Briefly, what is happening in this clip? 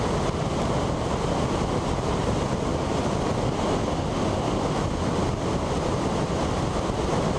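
Steady rush of wind and road noise from a 2015 Corvette Z06 driving at speed.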